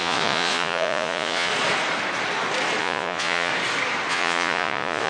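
Ice hockey game din in an arena: a steady wash of crowd voices and rink noise, with scattered sharp clicks and thuds from sticks, pucks and boards.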